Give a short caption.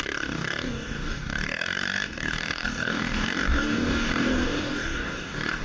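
Dirt bike engine heard close up from the rider's own bike.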